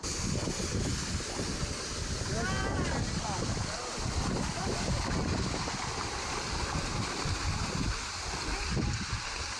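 Wind buffeting the camera microphone, a gusty rumble over a steady hiss that starts abruptly about half a second in, with a faint voice about two and a half seconds in.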